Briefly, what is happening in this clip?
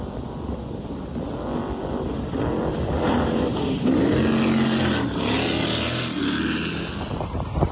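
Cigarette go-fast powerboat's engines running hard as the boat passes close at speed.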